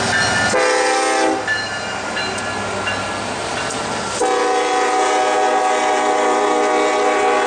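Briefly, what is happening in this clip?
Union Pacific SD70ACe locomotive's air horn blowing the grade-crossing signal, long, long, short, long, as the double-stack intermodal train passes close by, over the rumble and clatter of wheels on rail.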